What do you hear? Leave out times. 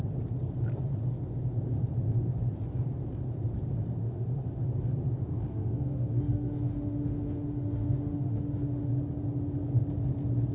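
Car driving along a road: a steady low drone of engine and tyres.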